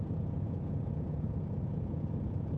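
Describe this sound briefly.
Detroit Diesel Series 60 inline-six diesel of a 2003 MCI D4500 coach running at a steady engine speed, heard from inside the coach as a constant drone.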